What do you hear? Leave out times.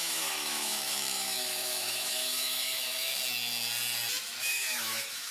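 Electric angle grinder working sheet-steel firewall edges, its motor whine sinking in pitch as the disc is pressed into the metal and recovering, with a few short breaks.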